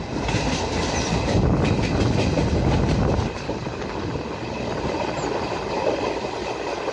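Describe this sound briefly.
Express passenger train running at high speed, heard from inside a coach: steady wheel and track rumble with clatter over the rails.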